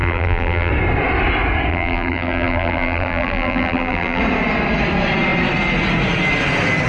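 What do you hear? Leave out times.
Twin-engine jet airliner on landing approach passing low overhead.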